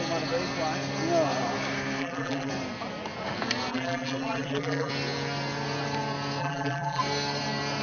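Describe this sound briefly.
Small model-aircraft glow engine running at a steady idle.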